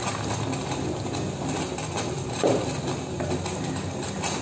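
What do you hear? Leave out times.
A spatula stirring curry in a clay pot over a steady faint hiss.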